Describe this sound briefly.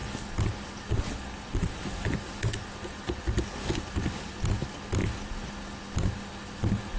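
Typing on a computer keyboard.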